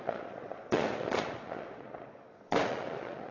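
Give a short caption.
Klasek Mosquito 16-shot, 20 mm firework cake firing.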